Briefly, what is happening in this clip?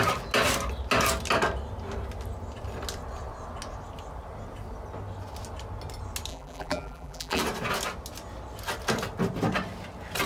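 Rolling pizza cutter slicing through a baked pizza on a parchment-lined metal baking tray.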